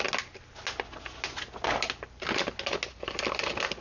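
Anti-static bag crinkling as it is handled, in irregular sharp crackles, with paper rustling as a sheet of the instructions is turned.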